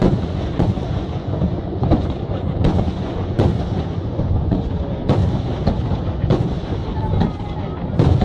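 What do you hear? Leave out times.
Aerial fireworks display.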